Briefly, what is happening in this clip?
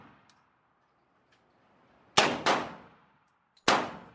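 A 10mm Glock 40 pistol fired about fifteen times at an uneven pace, singly and in quick pairs, each shot a sharp crack with a short echoing tail.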